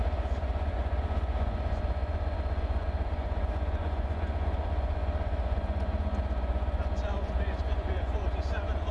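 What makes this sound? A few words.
diesel locomotive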